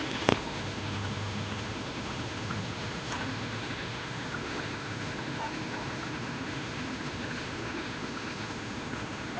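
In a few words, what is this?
stream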